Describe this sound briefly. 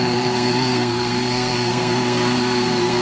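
CY50 mini rotary tiller's 48.6 cc engine running steadily under load, its six-blade rotor digging into untilled soil; the engine note holds an even pitch.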